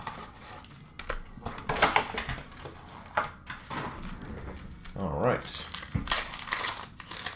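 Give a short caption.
Hockey card packs being torn open, their plastic-foil wrappers crinkling and ripping in scattered, irregular bursts, with cardboard and cards rustling in the hands.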